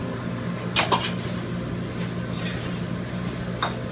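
Dishes and cutlery clinking in a commercial kitchen: a sharp ringing clink about a second in and another near the end, over a steady low hum.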